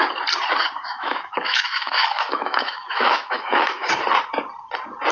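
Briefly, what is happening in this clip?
Refrozen ice being bitten and chewed, close to a clip-on microphone.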